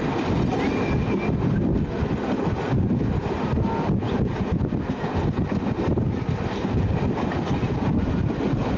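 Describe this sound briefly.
Steady rumble and rattle of a moving passenger train heard from inside a coach by an open window or door, with wheels clicking over the rails.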